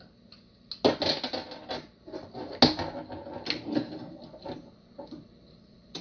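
Sharp clicks and clattering as clip leads and wires are handled and clipped onto the terminals of a Mercury power-trim pump's solenoids. A sharp click opens it, a busy run of rattling clicks follows from about one to four seconds in, and a few single clicks come after.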